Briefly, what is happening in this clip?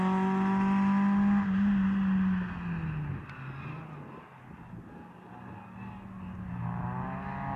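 Skoda Favorit rally car's four-cylinder engine revving hard, its note climbing and dropping again and again.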